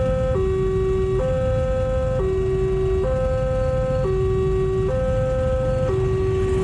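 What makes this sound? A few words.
crossing alarm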